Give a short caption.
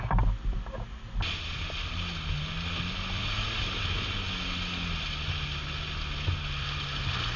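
Old open 4x4's engine running under load on a rough track, its pitch wavering up and down.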